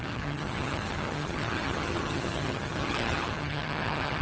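Storm wind and heavy surf breaking against a rock breakwater: a steady rushing noise with a deep rumble of wind buffeting the microphone.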